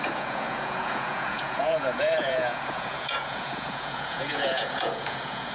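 Two sharp metallic clinks, about a second and a half apart, from a steel cross lug wrench being set on and worked against a trailer wheel's lug nuts.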